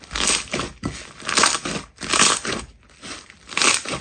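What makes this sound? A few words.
slime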